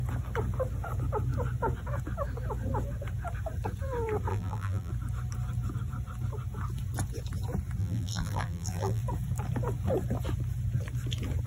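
Newborn golden retriever puppies squeaking and whimpering faintly: a steady string of short, high squeaks with a longer whine about four seconds in.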